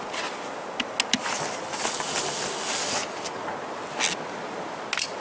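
Metal clicks and knocks as a 10 mm socket wrench works the bolts on an oil pump cover, with a short stretch of rasping about one and a half seconds in.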